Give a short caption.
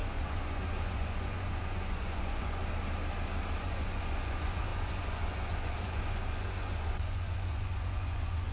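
Houseboat engine running with a steady low drone and an even hiss over it.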